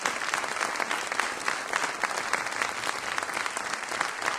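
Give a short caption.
Audience applause, a dense and steady clapping.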